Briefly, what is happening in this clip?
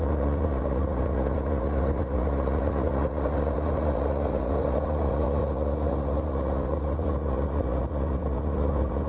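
A car driving at a steady speed: a constant engine hum with continuous road and wind noise.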